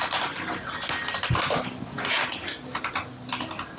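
Computer keyboard typing: irregular key clicks, in short runs with brief pauses.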